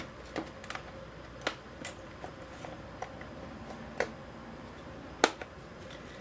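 Small plastic clicks and taps as the rear plastic cover of a Canon Rebel T6 camera body is pressed and snapped into place by hand. The clicks come irregularly, a dozen or so, with the sharpest snap a little past halfway.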